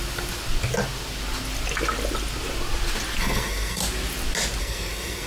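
A few sharp clicks in a pause, the loudest about three-quarters of the way through, over a steady low hum.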